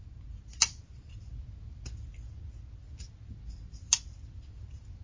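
Ontario RAT Model 1 folding knife being worked open and shut. The blade snaps into place with two sharp clicks, about a second in and again about four seconds in, with a few faint ticks between.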